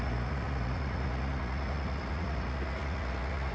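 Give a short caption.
International Harvester 5088 tractor's six-cylinder diesel engine running steadily as the tractor drives slowly around.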